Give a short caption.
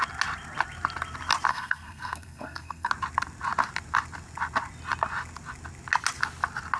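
A knife cutting and scraping through a thin plastic water bottle at the hard plastic by the neck, the plastic crackling and crinkling with many sharp clicks.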